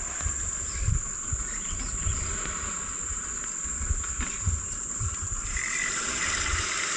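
Steady high-pitched drone of insects from the riverside vegetation, under irregular low thumps and bumps, the loudest about half a second in.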